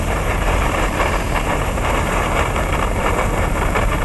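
Senko hanabi (Japanese hand-held sparklers) crackling with a fast, fine spitting of sparks that thins out near the end, over a steady low rumble. A sharp click comes right at the start.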